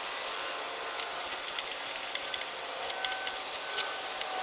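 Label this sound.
socket wrench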